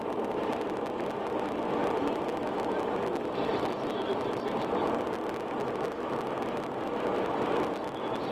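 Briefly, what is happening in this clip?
A car travelling at highway speed, with steady road and tyre noise.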